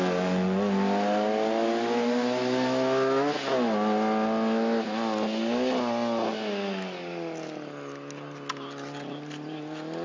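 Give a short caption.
Hatchback race car's engine revving up and dropping back over and over as it is driven through a cone slalom.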